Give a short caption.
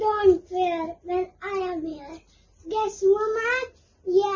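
A young child singing a short tune in separate phrases, with notes held at a steady pitch.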